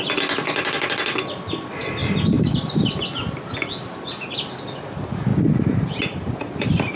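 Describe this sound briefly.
Light metallic clicks and clinks as a thin diamond grinding disc is handled on a threaded shaft.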